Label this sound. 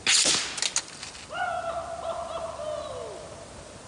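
air rifle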